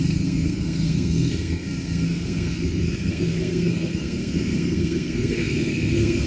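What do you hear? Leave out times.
A steady low rumble.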